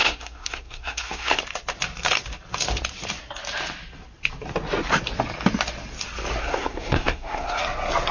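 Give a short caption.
Hand work on a wire pass-through in a van's foil-insulated body panel: crinkling of the foil insulation and tape, with scattered sharp clicks and knocks.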